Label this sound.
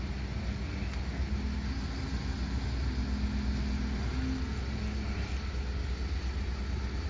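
crane engine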